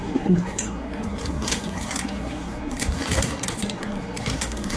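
Eating sounds: a metal fork clicking and tapping against a foil-lined takeout container as food is picked up, with a couple of short mouth sounds while chewing near the start.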